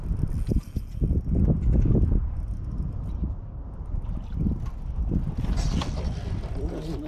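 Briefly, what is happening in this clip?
Spinning reel cranking and clicking while a largemouth bass is fought on a bent rod, over uneven wind rumble on the microphone.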